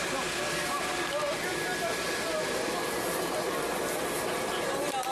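Crowd hubbub: many faint, distant voices talking over a steady background din, with no single voice standing out.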